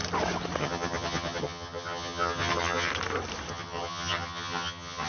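Several dogs moving about, with scattered short clicks and rustles throughout and a brief louder patch of sound about two and a half seconds in.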